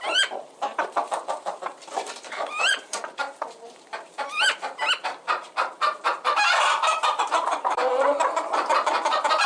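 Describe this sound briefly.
A flock of chickens clucking, the clucks coming in quick runs with short rising calls between them.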